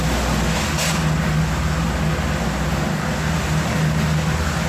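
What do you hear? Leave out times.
Concrete mixer's engine running steadily, a low drone, while concrete is being poured.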